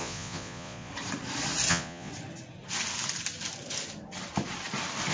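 A cardboard box and its bubble-wrap packing being opened and handled: flaps bending, rustling and crinkling with small clicks. It is loudest a little under two seconds in.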